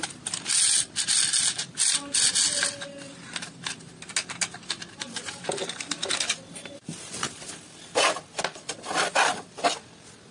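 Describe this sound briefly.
Plastic housing of a toy coin bank being handled and fitted together: scattered light clicks and rubbing.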